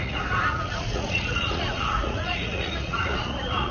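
Street ambience: passers-by, including young children, talking close by over a steady low hum of street noise.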